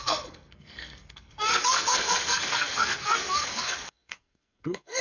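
A baby laughing hard in quick repeated bursts, about four a second, over the crinkle of clear plastic being handled. About three and a half seconds in it cuts off, and other babies' softer, broken laughter follows.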